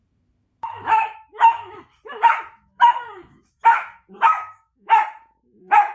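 Miniature dachshund barking repeatedly at a newly arrived puppy, about eight sharp barks at a steady pace beginning about a second in: the resident dog's wary barking at the newcomer.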